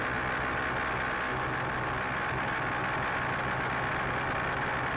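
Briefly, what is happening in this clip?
Junior dragster's single-cylinder engine running, heard from a camera mounted on the car's side.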